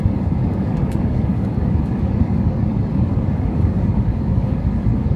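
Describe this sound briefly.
Cabin noise inside an Airbus A321 on final approach: a steady low rumble of engines and airflow.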